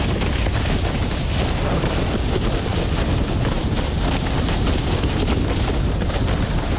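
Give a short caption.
Steady, loud wind rumble buffeting the microphone of a camera mounted on a windsurf rig sailing at speed, mixed with the rush of water past the board.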